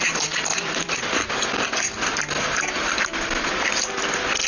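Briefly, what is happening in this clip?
Close-miked chewing and eating of fried fish: a steady run of small wet smacks, clicks and light crunches from the mouth.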